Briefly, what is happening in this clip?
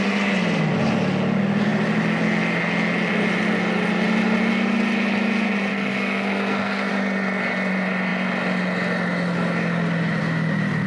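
GMC Sierra diesel pickup doing a burnout: the engine is held steady at high revs while the rear tyres spin and squeal.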